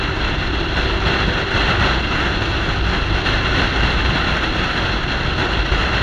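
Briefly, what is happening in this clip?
Steady wind rush and road noise from a vehicle driving at highway speed, with low wind buffeting on the microphone.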